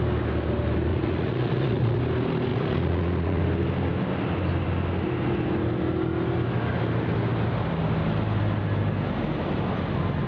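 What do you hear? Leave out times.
An engine running steadily: a low drone whose pitch drifts slightly, with a noisy hiss over it.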